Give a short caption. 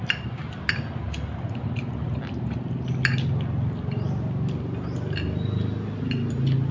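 Spoon and fork clicking and scraping against a plate now and then, with chewing, over a low steady hum.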